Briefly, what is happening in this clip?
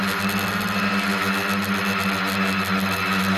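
SK450 quadcopter's brushless motors and propellers humming steadily in flight, close-up from the camera mounted on the frame.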